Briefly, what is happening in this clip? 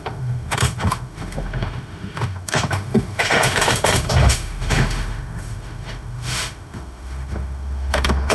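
Keys of a Lenovo ThinkPad T560 laptop keyboard being pressed, in irregular clicks and quick clusters of taps.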